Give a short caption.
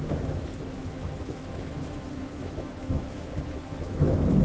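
Steady rain with a long roll of thunder.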